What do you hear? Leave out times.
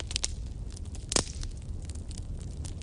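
Wood fire in a fireplace crackling, with many quick irregular snaps over a steady low rumble of the flames.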